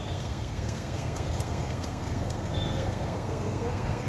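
Steady low background rumble with distant voices, and a few faint clicks from the metal end fittings of a disc insulator string being handled.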